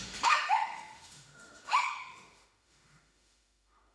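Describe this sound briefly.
A dog barking.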